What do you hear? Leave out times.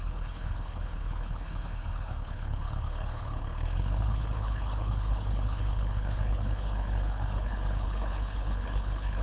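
Swaraj XM tractor's diesel engine running hard as it strains to pull a fully loaded sand trolley through soft sand.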